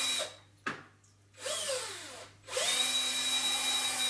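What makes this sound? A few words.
electric drill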